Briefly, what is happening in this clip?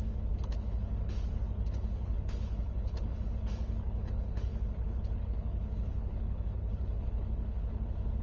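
Heavy truck's diesel engine idling steadily, heard inside the cab.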